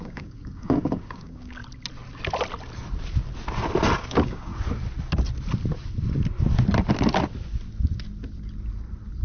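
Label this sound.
kayak gear handling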